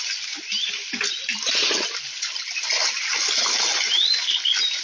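Pond water splashing and sloshing irregularly as a fishing net is hauled through it, with a few sharp splashes about a second in. A few short, high rising chirps come near the end.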